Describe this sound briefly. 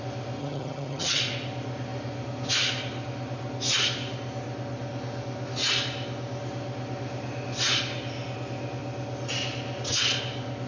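Cotton Taekwon-Do uniform snapping sharply with each punch, strike and block of a solo pattern.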